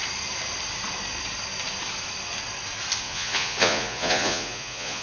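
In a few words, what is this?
bamboo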